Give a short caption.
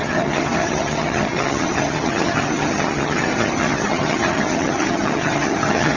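Steady room noise, an even hiss with a faint constant hum, that runs without change.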